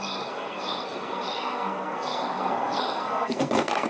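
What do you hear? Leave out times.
Cardboard advent calendar door being pried open and handled.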